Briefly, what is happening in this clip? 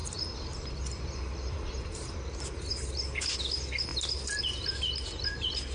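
Morning chorus of small birds: long fast trills of high repeated notes and shorter whistled calls, over a steady low rumble.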